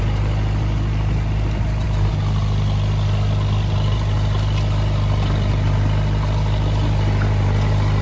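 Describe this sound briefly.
Komatsu D20A bulldozer's diesel engine running steadily under throttle.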